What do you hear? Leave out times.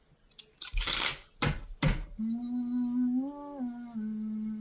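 A deck of tarot cards being shuffled by hand.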